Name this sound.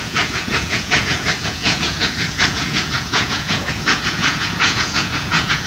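steam locomotive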